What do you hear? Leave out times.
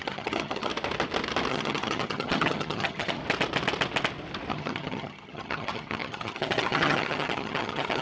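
Paintball markers firing in rapid volleys of sharp pops, some close and some across the field.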